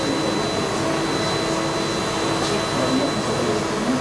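Steady, loud rushing noise of a fan or air-handling system, with a thin high-pitched whine running through it.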